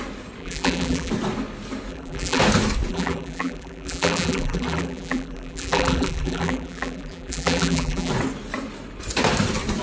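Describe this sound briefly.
Richpeace automatic surgical mask machine running.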